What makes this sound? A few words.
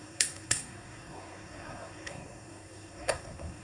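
handling objects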